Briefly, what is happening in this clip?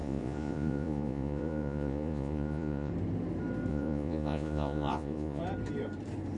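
CAT backhoe loader's diesel engine running under load, heard from inside the cab, its pitch rising and falling as the machine works.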